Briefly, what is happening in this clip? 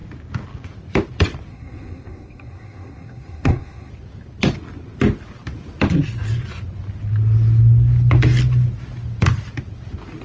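Irregular clicks and taps of a spreading tool knocking against a tray as shaving cream is smoothed flat.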